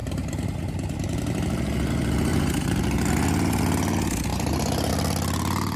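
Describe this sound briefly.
Harley-Davidson Evolution V-twin engine of a rigid chopper idling.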